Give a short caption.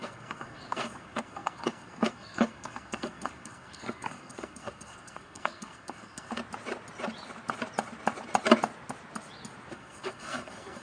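Irregular small clicks, taps and scrapes of a new spin-on oil filter being threaded on by hand onto a motorcycle engine's filter mount.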